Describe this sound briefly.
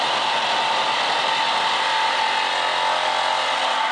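Handheld grinder cutting into the steel side rail of a 1936 Ford frame: a steady, unbroken grinding noise of wheel on metal.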